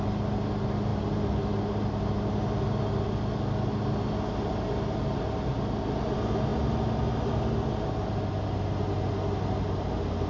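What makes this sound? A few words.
aircraft engine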